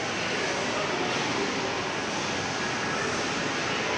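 Steady, even rushing background noise of a busy indoor space, such as ventilation or air-conditioning hum, with faint voices underneath.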